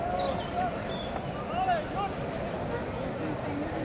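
Distant voices calling and shouting in short, high bursts over a steady outdoor hiss.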